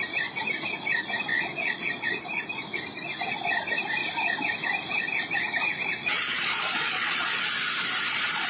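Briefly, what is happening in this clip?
Tractor-driven bajra thresher running.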